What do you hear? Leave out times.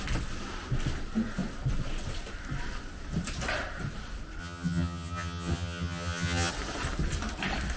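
Footsteps with scattered knocks and scuffs on bare, debris-strewn floorboards, over a low handling rumble.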